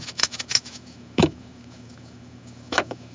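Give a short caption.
Rapid sharp taps of a mallet driving a small steel ball peen hammer head down onto its wooden handle, in several quick bursts of about five to eight blows with a few single taps between.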